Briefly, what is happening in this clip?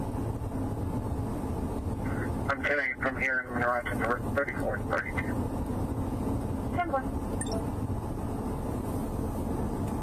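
Steady road and engine noise inside a moving Ford patrol car's cabin.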